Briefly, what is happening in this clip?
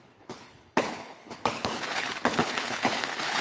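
Neighbourhood consumer fireworks going off.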